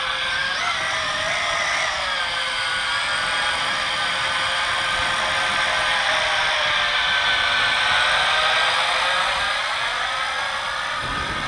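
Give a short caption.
JJRC H26 quadcopter's motors and propellers whining, the pitch of their several tones sliding up and down together as the throttle is worked.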